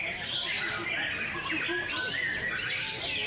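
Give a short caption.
White-rumped shama (murai batu) singing a fast, varied run of whistles and chirps without a break, with other songbirds singing over it.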